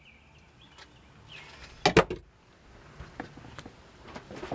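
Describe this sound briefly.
Replacement sheet-metal floor pan for a Jeep Cherokee XJ being handled and fitted into the cut-out floor.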